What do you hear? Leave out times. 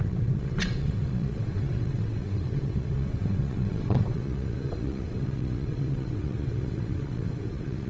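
Steel transmission parts (ring gear, clutch packs, bearings) clinking and knocking now and then as they are handled and set down on a workbench.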